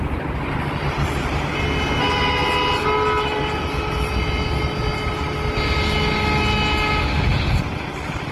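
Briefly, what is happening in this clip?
Low rumble of an M7 electric train pulling into the station, mixed with road traffic.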